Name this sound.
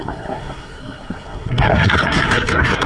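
scuba bubbles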